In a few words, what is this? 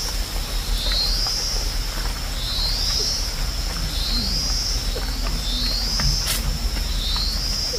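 animal call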